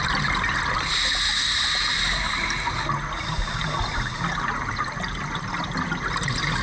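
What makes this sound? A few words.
scuba regulator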